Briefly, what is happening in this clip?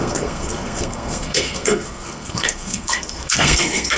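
Wet hands rubbing together with crushed dock leaves over a sink, with irregular small splashes and drips of water.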